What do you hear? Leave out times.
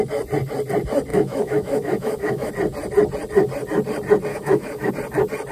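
Hand saw cutting through the tip of a debarked natural wooden fork, in quick, even back-and-forth strokes that keep up without a break.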